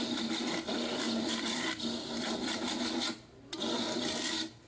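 Electric coconut grater running and grating coconut meat with a harsh, steady rasp over a low hum. It breaks off briefly about three and a half seconds in, then stops near the end.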